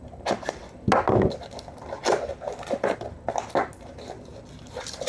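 A sealed box-style trading-card pack being torn and pried open by hand: irregular clicks, scrapes and crinkles of wrapper and cardboard, the sharpest snap a little over a second in.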